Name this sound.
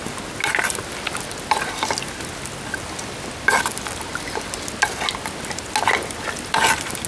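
pouring water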